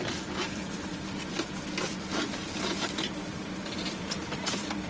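Boeing 737 flight deck escape rope being pulled out of its overhead compartment by hand: a handful of short rustles and knocks over a steady low hum.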